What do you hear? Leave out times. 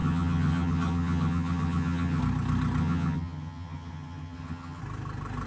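Diesel tractor engine running steadily while driving.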